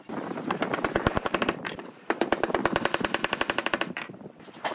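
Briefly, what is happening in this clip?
Cordless drill driving screws into pine, in about six short rattling bursts of rapid clicks.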